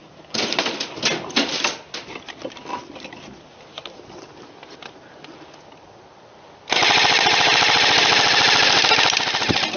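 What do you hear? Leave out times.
Airsoft guns firing: scattered bursts of shots.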